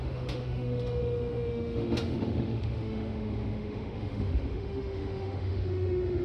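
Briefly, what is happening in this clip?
Seibu 2000 series electric train running on the rails, with a few sharp clicks. Its motor and gear whine slowly falls in pitch as the train slows.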